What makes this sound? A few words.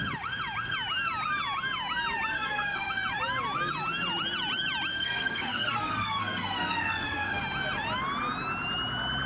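siren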